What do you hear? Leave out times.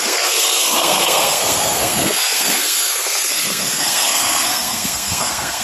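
A snowboard sliding and scraping over packed snow on a downhill run, with wind rushing over the microphone.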